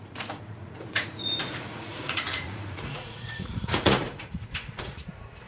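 A door being handled: a run of clicks and knocks, with a heavier thump about three and a half seconds in.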